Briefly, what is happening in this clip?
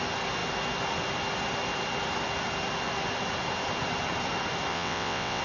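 Numatic Henry canister vacuum cleaner running steadily with no hose fitted: an even rush of air with a steady high whine and a lower hum over it.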